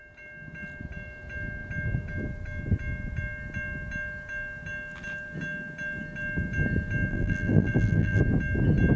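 Level-crossing warning bell ringing steadily, about two and a half strikes a second, over a low rumbling noise that grows louder.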